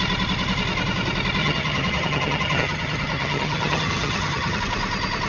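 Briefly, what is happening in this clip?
Small boat's petrol outboard motor running steadily.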